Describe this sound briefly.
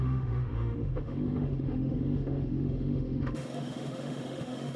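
Mazda two-rotor rotary engine of a Pro Formula Mazda racecar running.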